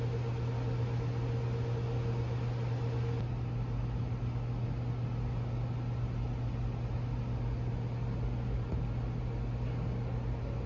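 Steady low mechanical hum of indoor room tone, with a fainter higher tone that stops about three seconds in.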